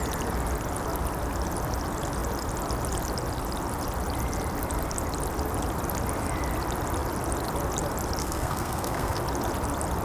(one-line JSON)
{"title": "Téno, Pluneret, France - Mud sound and surroundings", "date": "2018-07-24 10:23:00", "description": "Mud sound. A curious dog quickly arrives and stay close to recorder and run away. Voices from hikers. Nearby highway traffic noise, continuous. Wind noise towards the end.\nBruit de vase. Un chien curieux cours vers l’enregistreur et reste à proximité pendant un instant puis repars. Voix de marcheurs. Bruit d’autoroute proche, continue. Bruit de vent sur la fin", "latitude": "47.67", "longitude": "-2.93", "altitude": "4", "timezone": "Europe/Paris"}